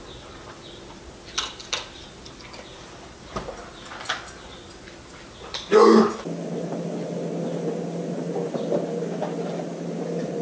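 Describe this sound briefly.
Pet birds chirping.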